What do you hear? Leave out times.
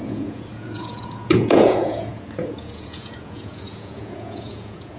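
Nestling birds giving high, thin begging cheeps in quick, repeated bursts as they are hand-fed from a syringe.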